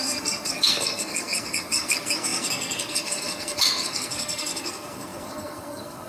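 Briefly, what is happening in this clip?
Great spotted woodpecker nestlings begging from inside the nest hole in a continuous, fast, high chatter.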